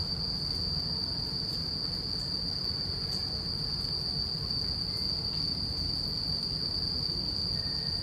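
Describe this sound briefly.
Crickets trilling steadily at one high pitch without a break, over a low background rumble.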